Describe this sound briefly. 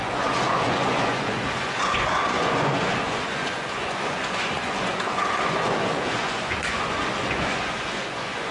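Bowling alley ambience: a ball rolling down a lane and crashing into the pins, with scattered impacts from other lanes over background chatter.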